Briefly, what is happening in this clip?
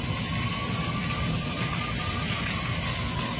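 Steady hissing, rushing noise from a house fire burning in the wreckage of an exploded home. A faint siren slowly rises and falls over it.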